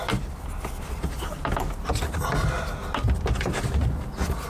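Irregular clicks, taps and rustling as a dash cam power cable is pushed by hand into the gap along the vehicle's headliner trim.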